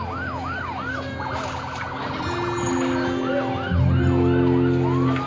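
Emergency vehicle sirens sounding in repeated rising and falling wails, with a stretch of quick warbling yelps about one and a half seconds in. From about three and a half seconds in, a loud, low steady tone joins and breaks off near the end.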